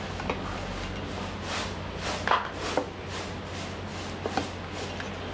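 Handling noise as a smartphone is set onto a small metal stand: a handful of light knocks and rubs over a steady low hum.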